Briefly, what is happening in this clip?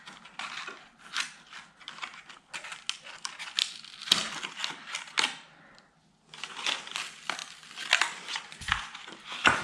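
Cardboard honeycomb core of a hollow Ikea Kallax panel being crushed and torn apart by hand while a wooden edge strip is worked loose, in irregular crackling bursts with sharp snaps.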